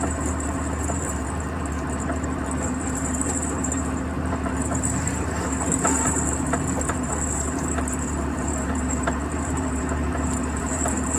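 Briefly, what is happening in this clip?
Truck engine and road noise heard from inside the cab while driving: a steady low drone with a thin high hiss that swells and fades, and a few small clicks and rattles.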